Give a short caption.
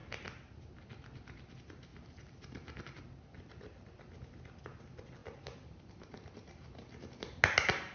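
Pressed eyeshadow being scraped and crumbled out of a plastic palette with a stick.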